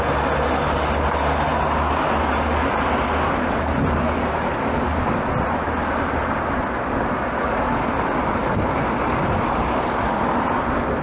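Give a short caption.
Cycling noise through an action camera's microphone: a steady rush of wind and tyre-on-pavement noise.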